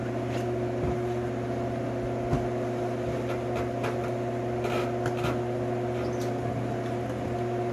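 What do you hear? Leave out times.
Electric fan running with a steady hum. A few light clicks and knocks come from a car door trim panel being handled and pressed onto the door.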